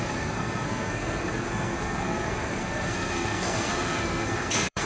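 Steady din of ricotta packaging machinery and fans running, with a faint steady hum through it. It cuts out for an instant near the end.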